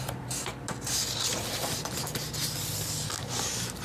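A page of a hardcover picture book being turned by hand: paper sliding and rustling, with a few short crisp snaps of the page.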